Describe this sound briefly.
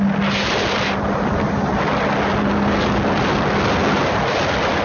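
Sea-Doo RXT-X 260 RS jet ski's supercharged Rotax three-cylinder engine idling low and steady.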